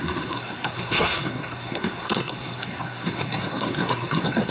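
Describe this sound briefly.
Screwdriver working the mounting screws of wall switches in a switch box: scattered small clicks and ticks of metal and plastic.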